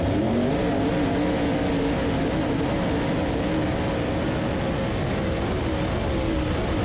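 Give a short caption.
Dirt late model race car's V8 engine heard from inside the cockpit.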